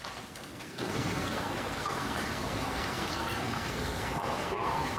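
A steady rushing noise starts about a second in, with a few short, loud animal calls near the end.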